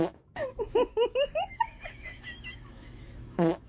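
A short loud fart sound at the start and another near the end, with a run of high laughter between them.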